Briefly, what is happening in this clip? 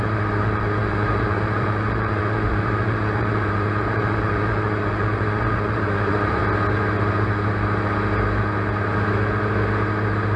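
Steady droning hum of the camera-carrying aircraft's motors and propellers, heard from the onboard camera, with an even low pitch and no change in speed.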